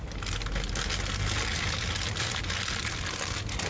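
Plastic bag of potting soil crinkling and rustling as it is handled and set down, a dense crackly rustle from about half a second in until near the end.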